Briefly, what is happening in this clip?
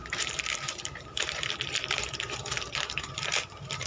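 Plastic courier mailer bag rustling and crinkling in a continuous run of irregular crackles as hands pull and tear it open.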